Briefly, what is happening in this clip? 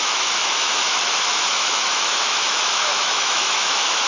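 Steady rushing of water flowing over a low concrete ledge.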